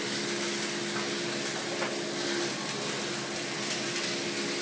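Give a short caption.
Round-stick (dowel) machine for broom and shovel handles running steadily: an even rushing noise with a constant motor hum underneath.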